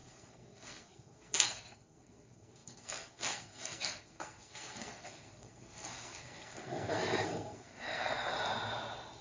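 Handling noises from surgical instruments and gauze. There is one sharp click about a second in, a few lighter clicks a couple of seconds later, and a stretch of rustling near the end.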